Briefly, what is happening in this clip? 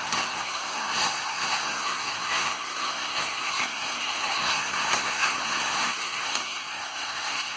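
Potato strips and chilli sauce sizzling steadily in a kadhai as they are tossed and stirred with a metal slotted spoon, with occasional light scrapes of the spoon against the pan.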